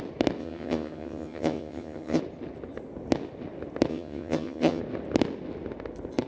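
Aerial fireworks bursting: a run of sharp bangs and cracks at uneven spacing, roughly one or two a second, over a steady low background noise.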